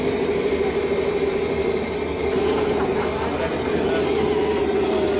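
Traxxas TRX-4 Land Rover Defender scale RC crawler's electric motor and gearbox whining steadily as it crawls up a ramp.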